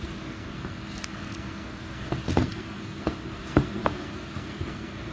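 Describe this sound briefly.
Steady low hum of room noise.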